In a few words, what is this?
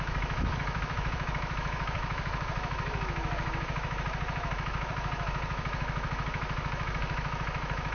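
engine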